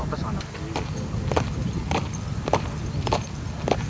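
Hard-soled boots striking a paved parade ground in marching step, a sharp heel strike about every 0.6 s, over a steady low background rumble.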